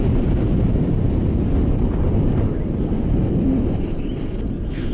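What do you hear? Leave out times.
Air rushing past the camera microphone in tandem paraglider flight.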